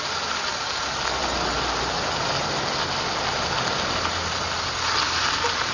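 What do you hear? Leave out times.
Beef strips sizzling in hot vegetable oil in a cast-iron camp oven: the sizzle starts suddenly as the meat hits the pan and holds steady.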